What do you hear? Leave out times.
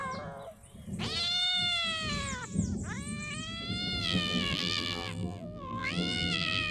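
Angry cats meowing and yowling loudly, one drawn-out, arching call after another with only short gaps, sometimes two calls overlapping. A low background rumble runs under most of it.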